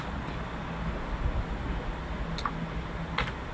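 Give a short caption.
A few separate keystrokes on a computer keyboard.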